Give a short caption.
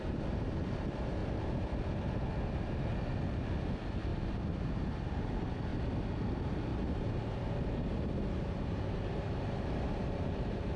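Yamaha MT-10 motorcycle's crossplane inline-four engine running under way, under a heavy steady rush of noise.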